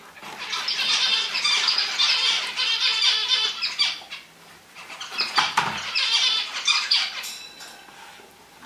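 A dog gnawing and crunching a large chew bone. The crunching comes in two spells of rapid scraping, a longer one starting about half a second in and a shorter one past the middle.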